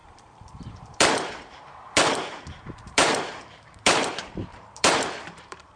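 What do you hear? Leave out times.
Brugger & Thomet TP-9 9mm semi-automatic pistol firing single shots in slow, controlled succession.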